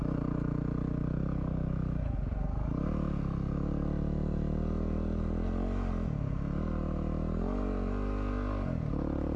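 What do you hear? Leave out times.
A 250cc single-cylinder dual-sport motorcycle engine under way, its pitch rising and falling with throttle and gear changes.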